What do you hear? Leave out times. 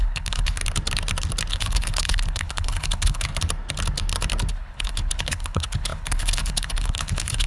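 Continuous fast typing on a low-profile computer keyboard with white chiclet-style keys: a dense run of light key clicks, broken by a few brief pauses.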